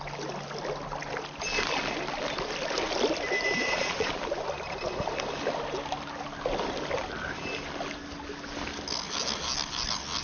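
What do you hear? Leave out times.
Swift river water running.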